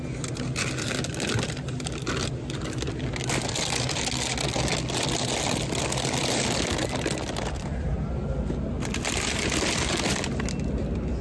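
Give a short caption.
Plastic bags of hard-boiled eggs crinkling and rustling as they are handled, in irregular bursts, over a steady low background hum.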